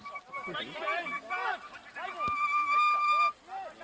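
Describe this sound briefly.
Voices calling and shouting across a football pitch.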